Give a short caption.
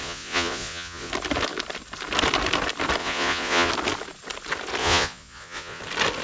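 Plastic bag of powdered 4S Draw deer attractant crinkling and rustling as the powder is shaken out over a salt block.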